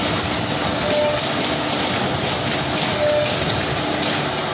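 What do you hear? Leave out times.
Holztek HT-R3 three-head CNC nesting router cutting a wood panel, its spindles and dust extraction running with a loud, steady noise.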